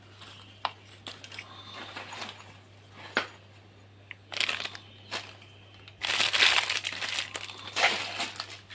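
Rustling and crinkling of things being handled by hand, with a few sharp clicks between bursts; the longest, loudest crinkling comes about six seconds in. A steady low hum runs underneath.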